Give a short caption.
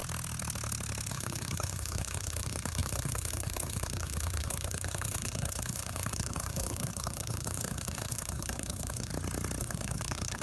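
Spitfire FR XIV's Rolls-Royce Griffon V12 engine running at taxi power, with a five-bladed propeller.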